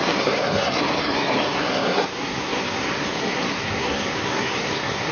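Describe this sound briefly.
River water rushing over rocks and small rapids, a steady loud noise.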